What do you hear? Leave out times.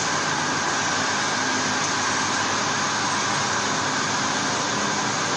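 Gauze drying machine running: a steady mechanical hum and hiss from its electric drive motors and rollers, with a steady high whine on top.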